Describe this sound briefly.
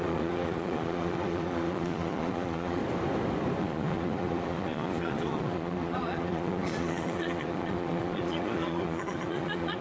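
Ferrari FF's V12 heard from inside the cabin while driving at a steady speed, a steady engine note over tyre and road noise.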